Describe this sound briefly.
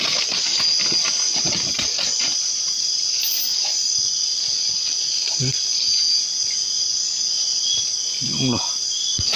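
Steady night chorus of crickets and other insects, a constant high-pitched drone.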